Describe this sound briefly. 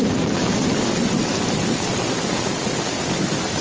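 Steady rain with thunder.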